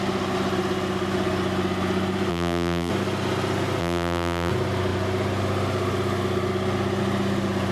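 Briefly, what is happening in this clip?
Heavy diesel engines of a wheel log loader and a loaded logging truck running steadily under load as the loader pushes the truck up a steep slope.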